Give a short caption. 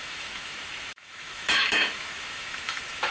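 Pork ribs with tomato and peppers sizzling steadily in a frying pan.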